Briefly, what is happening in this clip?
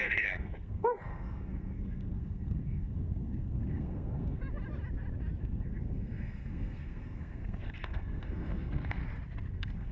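Wind buffeting the microphone: a steady low rumble throughout.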